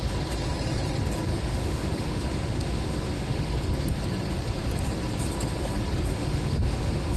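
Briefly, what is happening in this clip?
Steady low background rumble with scattered light clicks and metallic taps as a serpentine belt is worked off its pulleys by hand, a ratchet wrench holding the spring tensioner released.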